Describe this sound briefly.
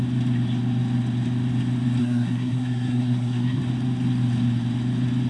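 New Holland TX36 combine harvester working through standing winter wheat: a steady drone of its diesel engine and machinery, growing slightly louder as it comes closer.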